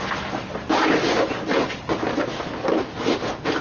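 Nylon fabric of a 9.11 Tactical Series rifle bag rustling and scraping as it is folded and handled, in several short bursts, the sharpest near the middle.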